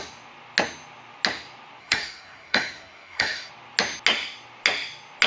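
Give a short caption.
Hammer striking a small metal tool into a dark hardwood block, one sharp hit at a time. Four lighter taps come first.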